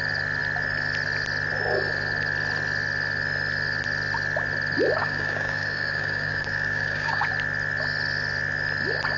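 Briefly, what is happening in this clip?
A night chorus of frogs and insects at a waterhole.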